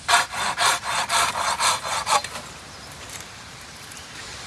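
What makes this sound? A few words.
hand saw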